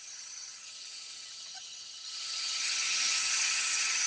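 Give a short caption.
Heat gun blowing hot air in a steady hiss over freshly spread resin to pop its bubbles.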